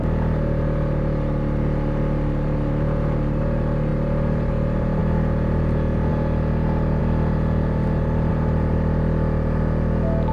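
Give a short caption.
Honda Rubicon ATV's single-cylinder engine running steadily under way on a dirt trail.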